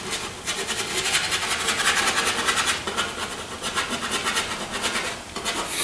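Paintbrush scrubbing oil paint onto a canvas in quick, short strokes: a dry, scratchy rasp that lays texture into the paint. There is a louder, sharper swish a little before the end.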